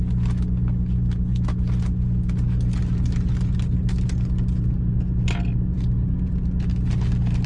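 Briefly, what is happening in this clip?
Plastic packaging of vacuum-packed ahi tuna steaks crinkling and crackling in short clicks as it is cut open and pulled apart by hand, over a steady low hum in the truck cab that is the loudest sound.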